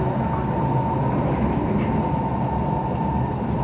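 Kawasaki-built SMRT C151 metro train running at speed, heard from inside the car by the doors: a steady rumble of wheels on track with a steady high whine held over it.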